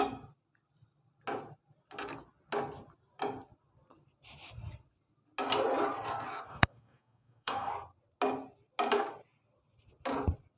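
Metal utensil scraping and knocking against a steel pan as green chillies are turned in simmering water: a dozen or so short scrapes with a couple of sharp clicks.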